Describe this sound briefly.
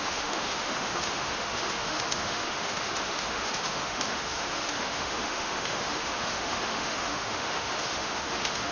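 Steady rain falling, with frequent sharp drop hits.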